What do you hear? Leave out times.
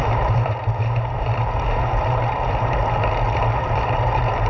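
Wind and road rumble on a handlebar-mounted action camera while cycling.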